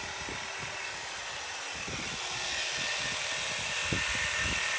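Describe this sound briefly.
Corded electric angle grinder running and grinding into a metal exhaust pipe clamped in a vise, a steady motor whine under a harsh hiss.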